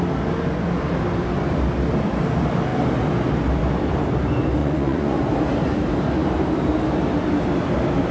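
An MTR metro train runs through the station at speed without stopping, heard behind platform screen doors. It makes a steady rumble of wheels on rail, with a low hum running under it.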